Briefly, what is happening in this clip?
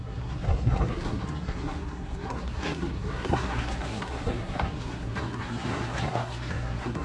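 Sea water splashing and trickling around a kayak, many small irregular splashes over a steady low rumble.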